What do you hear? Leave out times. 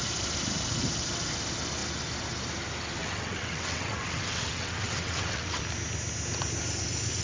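Steady low hum over even outdoor background noise, with no clear single event.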